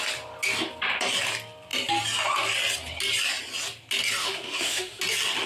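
A metal spoon scraping and stirring thick tamarind chutney around a metal kadhai, in repeated irregular strokes.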